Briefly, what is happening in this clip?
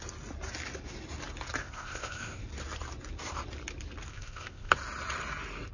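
Glitter washi tape being unrolled off its roll and pressed down onto the crinkly plastic cover of a diamond painting: a faint peeling and crinkling rustle, with a single sharp click late on.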